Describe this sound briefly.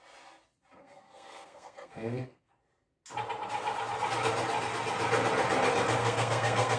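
Electric benchtop scroll saw running and cutting wood, a steady, even buzz of the reciprocating blade.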